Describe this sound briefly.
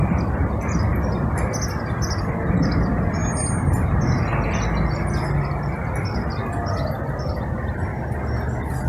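Outdoor ambience before a thunderstorm: a steady low rush of air with a few low rumbling swells, and many short, high bird chirps scattered throughout.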